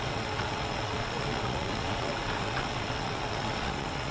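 Idling engine: a steady low hum.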